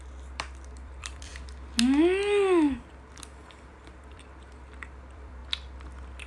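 Biting and chewing a frozen ice cream bar with a hard strawberry-chocolate coating: sharp crunchy clicks at intervals. About one and a half seconds in, a closed-mouth hummed 'mmm' rises and falls in pitch for about a second, the loudest sound.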